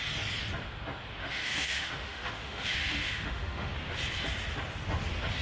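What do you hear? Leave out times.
Victorian Railways K class 2-8-0 steam locomotive K160 working under steam, its exhaust chuffing in a regular beat.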